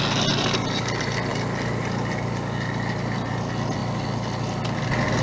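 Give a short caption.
Battery-powered Trackmaster Thomas toy engine running laps of a plastic track oval, its small motor whirring steadily.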